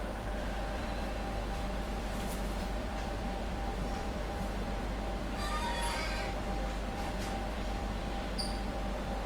Soundscapes > Urban
Recording the moment when the train is stopped.